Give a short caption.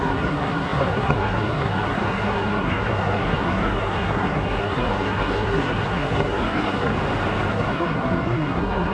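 Inside the passenger cabin of a KiHa 200 series diesel railcar under way: steady diesel engine drone with wheel and rail noise.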